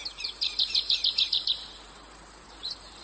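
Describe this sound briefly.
Cicadas giving a steady high-pitched drone.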